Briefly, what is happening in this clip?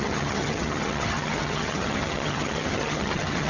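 A small forest stream running with rainwater runoff, a steady rush of water.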